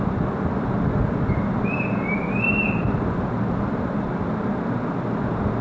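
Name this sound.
parrot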